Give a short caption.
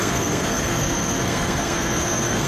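Onboard sound of an FPV Raptor RC plane's electric motor and propeller running steadily in cruise: a high whine over a constant rush of air.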